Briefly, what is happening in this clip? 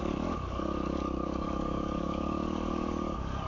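Yamaha WR450F single-cylinder four-stroke dirt bike engine running while riding, its revs dropping and climbing again a few times with throttle and gear changes.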